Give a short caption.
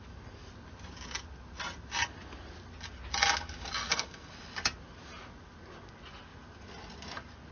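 A glass pane sliding and scraping in the channels of a metal frame, with light clinks and taps of glass against metal, in short separate bursts.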